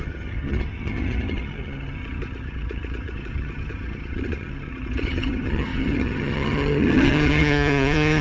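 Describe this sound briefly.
Dirt bike engines, a Yamaha YZ125 and a Gas Gas 250, revving up and down again and again over trail moguls. The engine pitch keeps rising and falling, with rattling and clatter from the bike over the bumps.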